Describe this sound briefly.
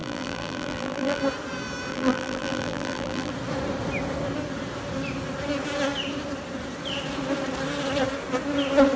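Honey bee colony buzzing steadily, with a virgin queen piping over it.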